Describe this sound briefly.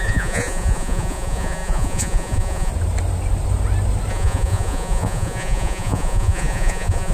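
Wind rumbling on the microphone over an open cricket field, broken by a few short sharp knocks, one of them a cricket bat striking the ball for a single.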